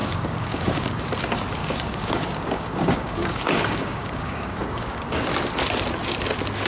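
Handling noise as a shopping bag is loaded into a car and someone climbs into the seat: rustling and a few knocks, the sharpest about three and a half seconds in, over a steady low hum.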